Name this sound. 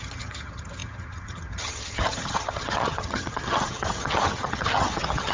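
footsteps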